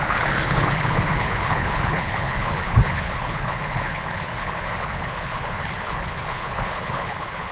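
Steady hiss of rain falling, with wind rumbling on the microphone. There is a single knock about three seconds in, and the sound fades near the end.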